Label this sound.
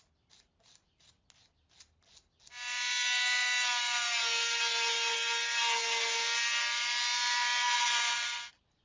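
wire brush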